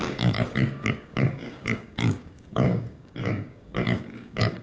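A group of piglets grunting, a quick run of short separate grunts, two or three a second.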